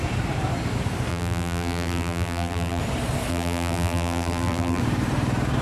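Steady low engine hum of a motor vehicle, growing a little louder near the end.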